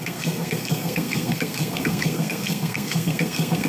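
Low temperature differential Stirling engine running, its mechanism ticking steadily in light paired clicks, about two pairs a second.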